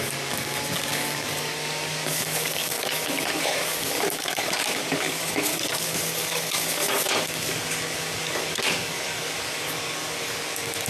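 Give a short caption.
Unboxing handling noises: cardboard and packaging being moved and opened.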